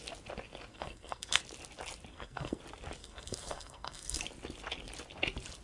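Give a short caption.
Fingers mixing cooked rice with mashed greens on a steel plate, along with close-miked chewing: many short, sharp clicks and soft wet mashing, with a few longer, fuller mouth noises.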